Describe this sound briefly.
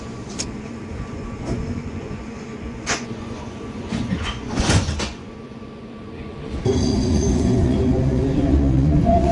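A tram running along the rails.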